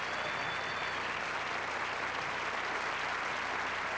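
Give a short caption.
Audience applauding steadily.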